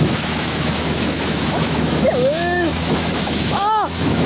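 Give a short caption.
Motorboat engine running steadily under a constant rush of water along the hull and wind on the microphone. Several short rising-and-falling "oh" exclamations from people aboard come and go over it.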